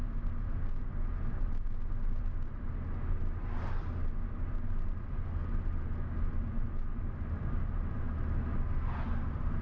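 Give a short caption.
A car driving, its road and engine noise a loud steady low rumble.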